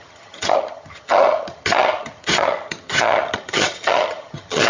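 Kitchen knife slicing a red onion on a plastic cutting board: a steady run of about eight slices, a little under two a second, each a crisp crunch through the onion ending in a knock on the board, starting about half a second in.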